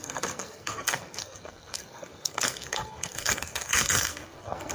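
Crisp fried flatbread being broken and crushed by hand onto a plate of rice: a run of irregular crackles and snaps, the loudest a few seconds in.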